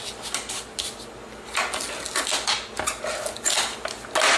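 Hands handling card stock while a tape runner lays adhesive on a paper pocket: scattered light taps and rustles with a few short rasping strokes, the loudest near the end.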